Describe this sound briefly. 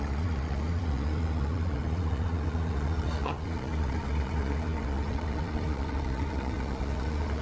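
Engine of an antique Lorain cable-operated backhoe running as it digs.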